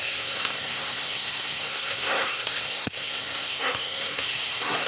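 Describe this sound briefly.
Cubed wagyu beef sizzling steadily in its fat on an electric griddle plate, with scattered clicks and scrapes of tongs turning the pieces.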